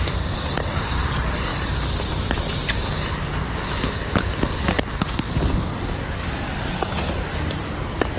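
Pickleball paddles hitting a plastic ball: a string of sharp pops at irregular intervals, about a dozen in all, over steady background noise.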